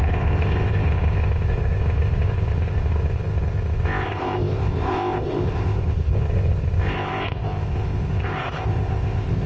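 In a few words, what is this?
car exhaust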